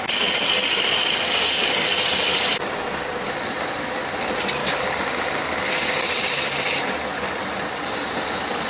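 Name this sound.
wood lathe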